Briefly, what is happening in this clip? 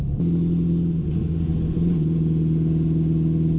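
The flat-four engine of a 1984 Honda Gold Wing Aspencade running at a steady cruise, heard as a low, even hum. Its pitch shifts briefly a few times along the way.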